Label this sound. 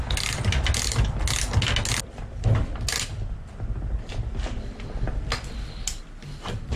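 ratchet wrench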